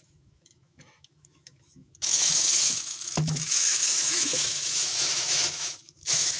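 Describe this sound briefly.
Plastic bag crinkling and rustling in loud stretches as it is pulled over a styrofoam cooler box.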